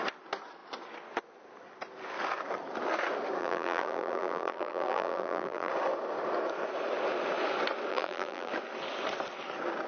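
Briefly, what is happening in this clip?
Skateboard wheels rolling over asphalt and concrete, a steady gritty rumble that drops away and picks up again a few times, with a few sharp clacks of the board.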